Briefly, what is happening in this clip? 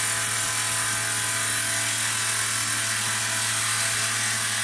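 Mobile sawmill's four-cylinder 50 hp diesel engine running steadily at speed while its hydraulically driven saw chain cuts along an oak log. The engine's steady drone sits under a constant hiss from the cut.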